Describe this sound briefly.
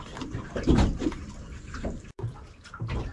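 Spoons clinking and scraping in bowls while people eat, with low murmured voices and water lapping against a boat hull.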